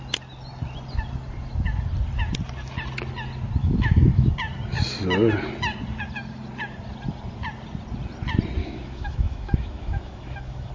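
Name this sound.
bird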